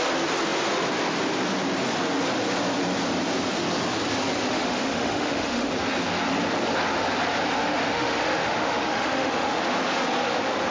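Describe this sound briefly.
A pack of dirt late model race cars running at speed, their V8 engines blending into one steady, loud sound with no breaks.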